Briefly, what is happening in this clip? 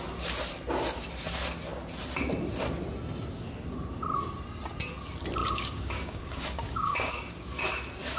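Hand mixing sliced onions and flour in a stainless steel bowl: soft rustling and squishing with frequent irregular clinks and knocks against the bowl, several of which ring briefly.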